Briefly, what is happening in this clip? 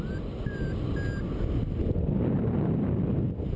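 Wind rushing over the microphone in paraglider flight, with a paragliding variometer beeping over it.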